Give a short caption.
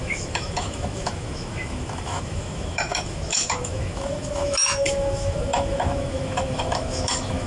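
Irregular sharp metal clicks and clinks of a T-handle socket wrench working the bolts at the top of a newly fitted motorcycle front fork, as the clamp bolts are tightened. There are a handful of louder clinks among fainter ticks.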